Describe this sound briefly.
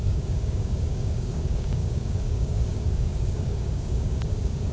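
Steady low rumble of jet airliner cabin noise in cruise, the engines and rushing air heard through the fuselage, with a few faint clicks.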